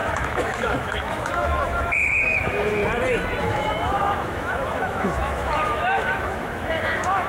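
Open-air lacrosse field sound: scattered, distant shouts and voices of players and spectators, with a short trilled whistle blast a little over one and a half seconds in.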